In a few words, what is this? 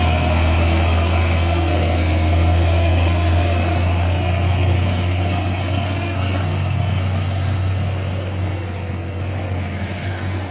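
truck engine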